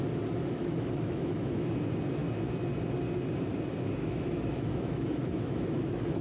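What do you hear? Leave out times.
Steady roar of tunnel car wash machinery heard from inside the car.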